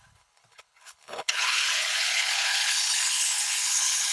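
Radial arm saw switched on about one and a half seconds in. Its motor whine rises as it comes up to speed and then runs steady while it crosscuts a wooden board.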